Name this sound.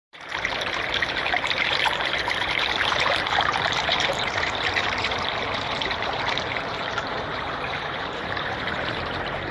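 water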